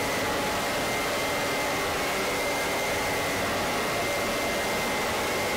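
Mock emergency alert system (EAS) alarm, heavily distorted and clipped: loud, harsh static-like noise with a steady high tone buried in it, at a constant, maxed-out level.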